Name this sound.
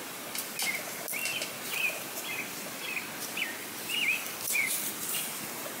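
bird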